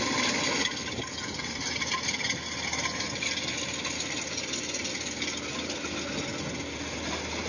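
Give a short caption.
Thai-built 105 tracked rice combine harvester running steadily as it cuts and threshes rice: continuous engine and machinery noise with a steady low hum.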